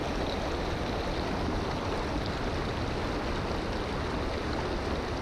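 Shallow river running fast over rocks: a steady rush of water over a riffle, heard close to the water surface.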